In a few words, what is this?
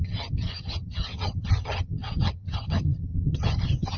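spatula scraping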